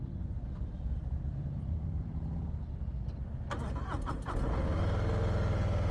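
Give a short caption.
Harley-Davidson Low Rider's V-twin engine idling with a steady low rumble.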